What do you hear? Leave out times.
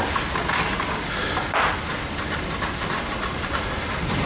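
Small handling sounds of a metal tin and small objects on a worktable.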